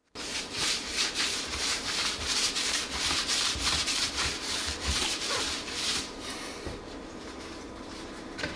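Cloth wiping back and forth on a laminate countertop, damp with isopropyl alcohol to lift off excess epoxy: quick rubbing strokes, about three a second, that stop about five and a half seconds in. A brief louder noise follows near the end.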